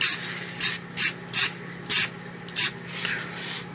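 Aerosol spray can of clear coat being sprayed in a series of short hissing puffs, about two a second, then a softer, longer hiss near the end.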